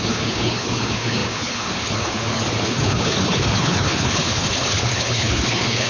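N gauge model trains running on the track: a steady hissing rattle of small wheels on the rails with a low motor hum, getting louder about halfway through as a train passes close by.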